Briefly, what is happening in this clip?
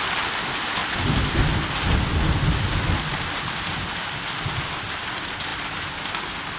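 Hail and heavy rain pelting down on the ground in a loud, steady, dense hiss.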